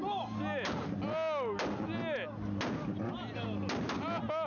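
Loud sharp bangs about once a second, two coming close together near the end. Between them, wavering squealing tones rise and fall over a steady low drone.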